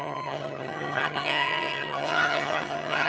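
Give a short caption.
Several voices shouting and crying out over one another during a scuffle, with three loud high-pitched cries.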